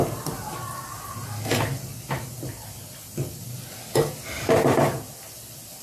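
Wooden spatula knocking and scraping against a non-stick kadhai while turning balushahi in sugar syrup. Scattered light taps, with a quick cluster of louder knocks about four and a half seconds in.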